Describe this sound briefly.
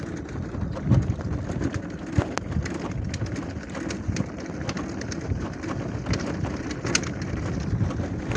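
Irregular crunching footsteps on a stone-paved path, with wind rumbling on the phone's microphone.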